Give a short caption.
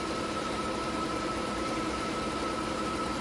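Large workshop air compressor running: a loud, steady machine noise with a constant high whine over a hum.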